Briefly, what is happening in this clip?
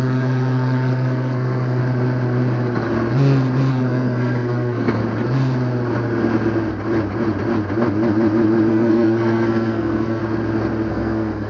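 Rally car engine heard from inside the cockpit while driving hard.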